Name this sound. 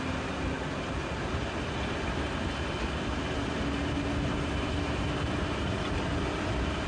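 birds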